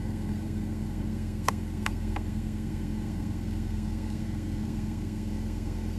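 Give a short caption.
Jaguar XKR's supercharged 4.2-litre V8 idling, heard from inside the cabin as a steady low hum that starts abruptly, with a few faint clicks.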